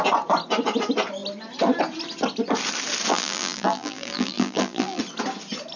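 Newly hatched free-range chicks peeping and a mother hen clucking, mixed with many short clicks. A second-long hiss comes about two and a half seconds in.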